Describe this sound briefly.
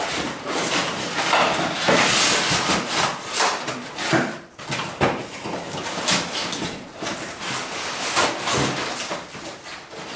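Cardboard packaging and plastic wrapping rustling, crinkling and scraping as packed food-processor parts are pulled out of their box, with many short sharp crackles.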